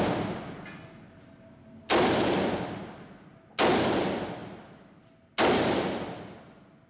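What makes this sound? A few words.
rifle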